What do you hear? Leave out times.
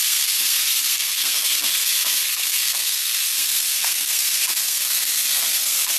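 Sliced onion and meat sizzling in a hot nonstick frying pan as they are stir-fried with wooden chopsticks. A steady frying hiss.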